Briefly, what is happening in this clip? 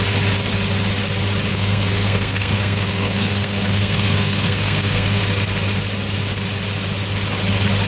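Chopped vegetables (onion, tomato, capsicum, carrot and beetroot) sizzling steadily in a frying pan on a gas stove, with ground spices just added on top.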